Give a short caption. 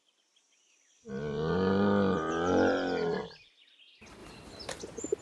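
Bactrian camel calling.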